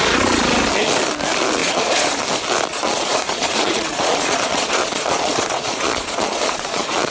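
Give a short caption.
A horse snorting.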